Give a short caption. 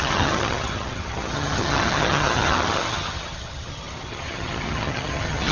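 Surf washing ashore in several slow swells, with wind buffeting the microphone as a low rumble.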